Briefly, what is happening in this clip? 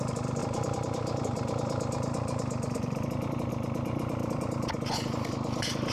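250 cc two-stroke dirt bike engine running at low revs on a trail, its pitch rising and falling with the throttle.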